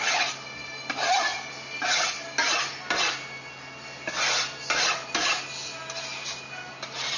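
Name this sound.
trowel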